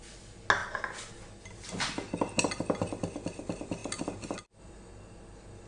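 Steel wire whisk beating flour into egg for crepe batter in a glass bowl, the wires clinking against the glass in quick, even strokes. It stops suddenly a little past halfway.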